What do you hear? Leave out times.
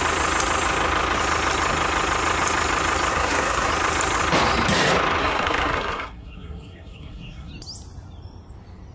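Small electric motor and gearbox of a DIY toy tractor running steadily under load as it drags a plough through sand.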